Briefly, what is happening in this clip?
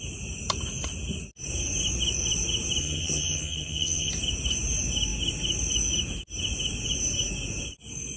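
Crickets trilling steadily in a rapid pulsing chorus.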